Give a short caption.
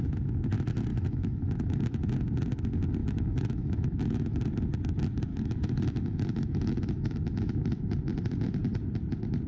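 Fireworks display at close range.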